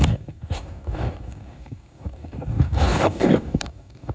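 Irregular rubbing, rustling and bumping as a camera brushes against a curly-coated dog's fur while the dog moves, with one sharp click a little before the end.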